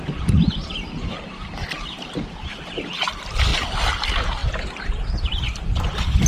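Small waves lapping and sloshing against the side of a fishing boat, with wind buffeting the microphone and a few soft knocks against the hull.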